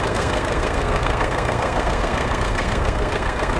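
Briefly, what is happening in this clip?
MTZ-82 tractor's diesel engine running steadily as the tractor works through deep mud.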